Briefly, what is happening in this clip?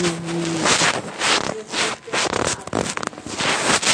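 Rustling and scraping handling noise from a phone being moved about and rubbed against clothing, in uneven bursts.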